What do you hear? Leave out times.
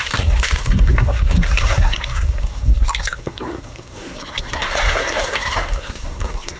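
A person splashing and dabbling in swimming-pool water, in irregular bouts of sloshing and trickling.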